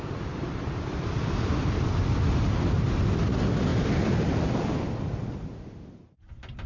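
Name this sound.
ocean waves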